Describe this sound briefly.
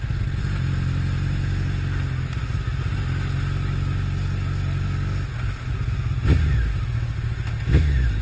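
Honda CBR1100XX Blackbird's inline-four engine running under way. Its note rises and holds.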